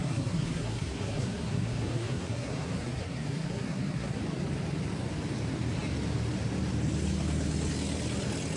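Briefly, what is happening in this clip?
Steady street traffic noise from passing motor vehicles.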